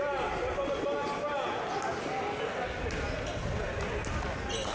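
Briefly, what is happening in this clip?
A basketball bouncing on a gym floor during a free throw, under faint crowd chatter in a large hall.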